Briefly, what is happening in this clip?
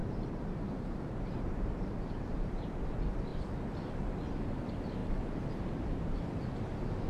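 Steady outdoor rushing noise with many short, high bird chirps scattered throughout.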